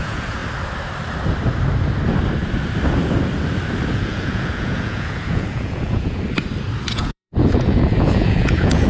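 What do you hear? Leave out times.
Wind noise on the microphone over the steady wash of breaking surf, with a few short clicks.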